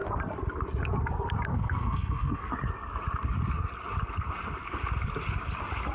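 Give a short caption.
Underwater sound through a smartphone microphone in a swimming pool: a muffled rush of water and bubbling.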